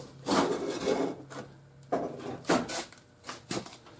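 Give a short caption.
Pneumatic air ratchet, an old Rodac, spinning fender bolts on a truck.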